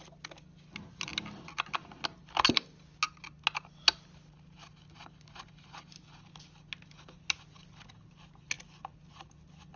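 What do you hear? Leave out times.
Phillips screwdriver working the screws out of a hoverboard's battery pack: a run of small clicks and scrapes of the tool on the screws and plastic mounts.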